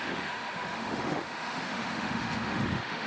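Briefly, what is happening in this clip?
Dump truck's diesel engine running as it tips and unloads soil, with many short knocks and clanks scattered throughout.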